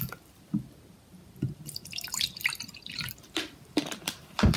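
Water pouring and dripping from a plastic water bottle into a clear plastic tub, in scattered small splashes and drips. Near the end come sharper plastic clicks and knocks as the bottle is handled and capped, the loudest just before the end.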